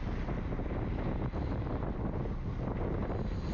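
Wind rushing over the microphone on a boat at sea, over the steady low noise of the boat's engine and water along the hull. A faint high whine comes in near the end.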